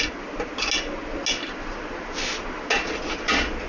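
About four light clicks and knocks of a kitchen utensil against a mixing bowl, spread over a few seconds, the last one the loudest.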